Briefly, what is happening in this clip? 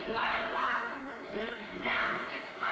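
Actors' voices from the stage, the words unclear, echoing in a large hall.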